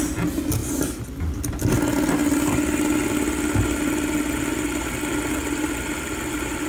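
Fidget spinner set spinning on a wooden table with a sharp click about one and a half seconds in, then a steady whirring hum as it spins, slowly fading.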